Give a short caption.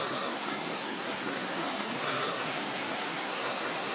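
Water running at a fountain: a steady, even rushing with no change in level.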